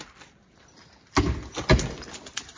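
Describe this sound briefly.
Ice-climbing tools, ice axes and crampons, striking and scraping ice in irregular sharp knocks.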